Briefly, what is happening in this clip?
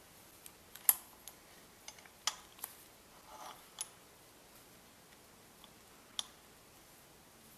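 Scattered light clicks and taps of metal and plastic parts being handled in a hand arbor press.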